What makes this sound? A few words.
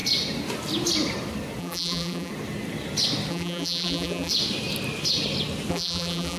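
bird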